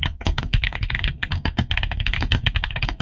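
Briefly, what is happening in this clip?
Fast continuous typing on a Redragon K686 Pro SE gasket-mounted mechanical keyboard with lubed Outemu HiFi linear switches and dye-sub PBT OEM keycaps: a dense stream of keystrokes.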